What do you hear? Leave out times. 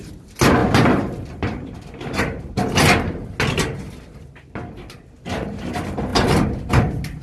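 Hooked crowbar prying and knocking at a nailed-on corrugated sheet, making irregular bangs and rattles of the sheet in clusters, with a couple of short pauses.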